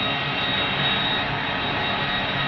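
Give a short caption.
Grumman C-2 Greyhound's twin turboprop engines running as the aircraft rolls along the runway: a steady drone with several high whining tones.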